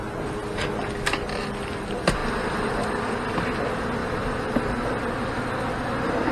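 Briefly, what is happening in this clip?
Honey bees buzzing steadily over an open hive, with a few sharp clicks.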